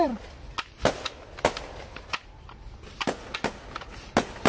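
Battle-scene gunfire: single gunshots at irregular intervals, a dozen or so, over a steady low rumble of background noise, with a brief falling tone at the very start.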